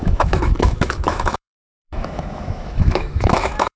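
BMX bike clattering on concrete: two short bursts of rapid, irregular sharp knocks and rattles, each cut off abruptly.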